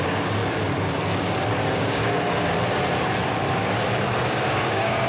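Dirt-track race car engines running steadily, with several engine notes overlapping.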